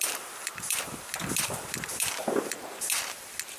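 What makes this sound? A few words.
firework rocket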